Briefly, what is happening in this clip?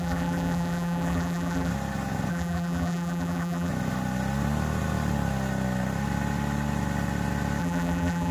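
Hydraulic pump of a homemade 1/8-scale Cat 390F RC excavator running steadily. Its drone dips in pitch and steps back up several times as the boom, arm and bucket are worked while digging.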